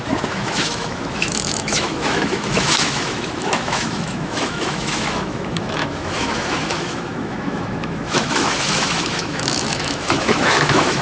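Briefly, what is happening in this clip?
A charter fishing boat's engine running offshore, mixed with wind on the microphone and irregular splashing of water.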